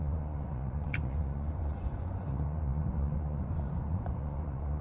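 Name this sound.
background noise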